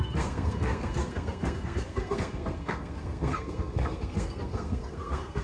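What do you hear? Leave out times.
Hiroshima Electric Railway low-floor tram, a Green Mover LEX (car 1005), rolling past close by on the station tracks.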